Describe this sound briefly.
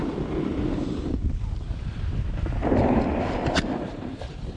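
Wind rushing over the microphone during a downhill run on snow.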